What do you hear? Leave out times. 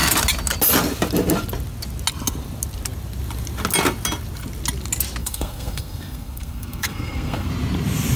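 Stainless-steel utensils and cookware being handled: scattered sharp metallic clinks and clicks.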